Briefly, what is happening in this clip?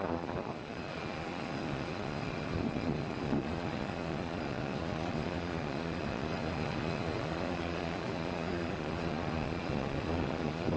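Airbus A350-1000 jet engines running steadily as the airliner taxis: a continuous rushing noise with a steady high whine over it.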